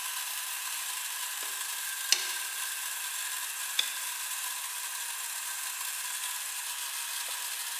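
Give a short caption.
Wind-up wooden automaton's clockwork of wooden gears running after being wound.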